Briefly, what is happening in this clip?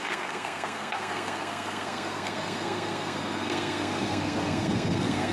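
John Deere mini excavator's diesel engine running steadily as it works, with a few sharp metallic knocks from the bucket and arm.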